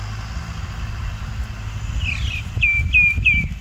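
Tractor engine running in the distance, a steady low rumble. About two seconds in, a bird gives a short series of quick, descending chirps.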